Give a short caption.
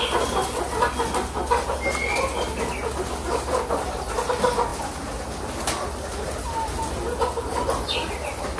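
Many caged brown laying hens clucking and calling, short scattered calls, some rising in pitch, with scattered clicks and a steady low hum underneath.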